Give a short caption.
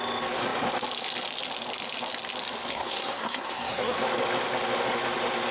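An old Sedcon garage door opener motor switches on and drives a belt-driven wet grindstone, running with a steady hum. Water sprays and splashes throughout because the stone is spinning too fast and throws the water out of its trough.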